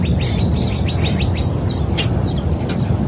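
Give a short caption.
A bird trilling outdoors.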